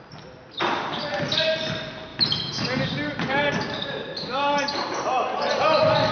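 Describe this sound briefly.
Live basketball game sound in a gym: a basketball bouncing on the hardwood floor, with players' indistinct voices and calls, echoing in the hall.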